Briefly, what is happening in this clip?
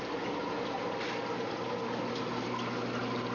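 Steady running and splashing water from a reef aquarium's overflow and sump, with a steady low hum, most likely the pump.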